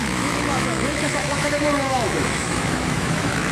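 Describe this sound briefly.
Trail motorcycles racing on a dirt track at a distance, a steady mixed drone of several engines under load.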